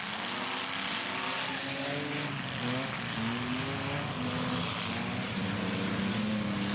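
Several heavyweight-class race cars and trucks racing on a dirt short track, their engines revving up and down, with several engine notes overlapping and rising and falling as the cars accelerate and lift.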